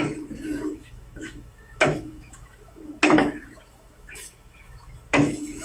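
Wooden spatula scraping and knocking against a nonstick pan as a stir-fry in sauce is tossed, a separate stroke every second or two.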